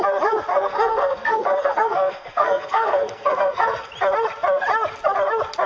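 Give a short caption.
A pack of English hounds barking at the foot of a tree, with several voices overlapping in a rapid, unbroken chorus. This is the tree bark of hounds that have a black bear treed.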